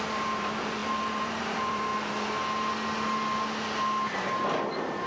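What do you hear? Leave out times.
Rubber-tyred container gantry crane at work: its engine running steadily.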